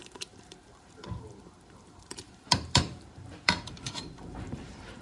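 A metal spoon stirring and scooping in a metal stockpot of menudo, knocking against the pot's side in a few sharp clinks; the loudest come around three seconds in.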